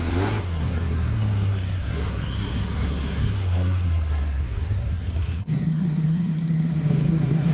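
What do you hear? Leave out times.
Honda Talon 1000R side-by-side's engine heard from the cockpit while driving off-road, its pitch rising and falling with the throttle.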